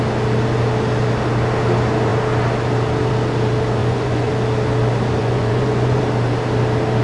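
Steady machine hum, a low drone with a faint higher tone over an even hiss, unchanging throughout.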